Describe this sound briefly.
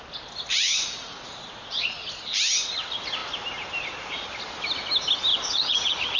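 Wild birds calling in the trees.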